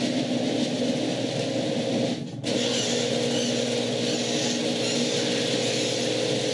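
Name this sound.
garage door opener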